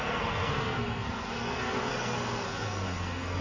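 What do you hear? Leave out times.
Off-road 4x4 engine revving.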